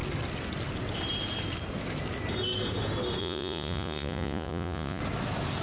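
Steady street traffic noise, with a few short high tones about halfway through.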